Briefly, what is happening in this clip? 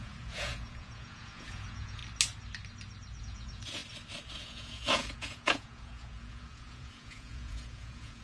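Knife trimming the partly cured, still-green fiberglass cloth on a wooden kayak, with scraping and a few sharp knocks and clicks.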